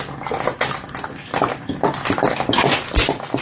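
Cooking oil glugging as it pours from a plastic bottle into a frying pan: an irregular run of short gurgling pops that come faster in the second half.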